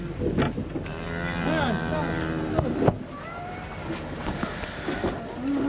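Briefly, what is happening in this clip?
Dairy-beef cattle mooing and bawling several times.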